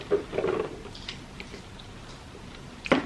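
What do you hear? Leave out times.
A cardboard product box being handled: scattered taps and rustles.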